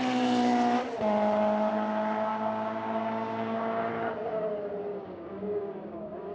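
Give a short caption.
Lancia Rally 037's supercharged 2.0-litre four-cylinder engine pulling hard under acceleration, its pitch climbing.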